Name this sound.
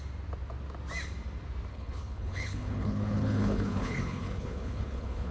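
bird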